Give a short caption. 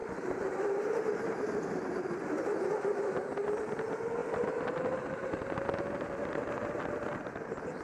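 Go-kart motor heard from on board, its pitch rising and falling again and again as the kart speeds up on the straights and slows into the corners.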